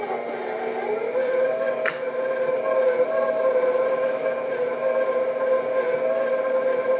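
Electric stand mixer running with a steady whine as it beats butter and brown sugar, with eggs going into the bowl. Its pitch rises slightly about one and a half seconds in, and there is one sharp click about half a second later.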